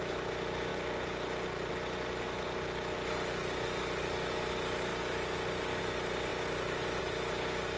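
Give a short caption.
Gasoline engine of a pressure-washer rig running at a steady speed, driving the pump while a chlorine mix is sprayed through a downstream injector. The pitch and level hold constant throughout.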